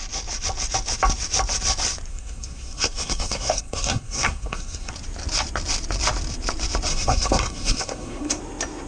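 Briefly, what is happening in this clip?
Ratchet wrench with a tube extension working loose a large nut on the front lower control arm of a Chevy P30 chassis.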